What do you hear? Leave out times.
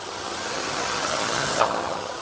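Steady rushing noise of factory machinery.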